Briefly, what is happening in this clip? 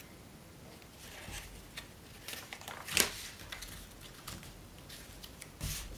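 A long paper strip being folded and creased by hand.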